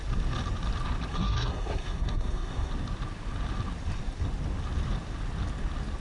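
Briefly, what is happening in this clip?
Wind rumbling on the microphone over water noise.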